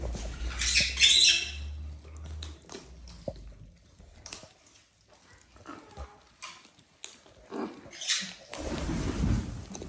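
Macaws cracking seeds and clicking their beaks against a metal feeding tray: scattered sharp clicks and crackles. A loud harsh burst comes about a second in, with a smaller one later.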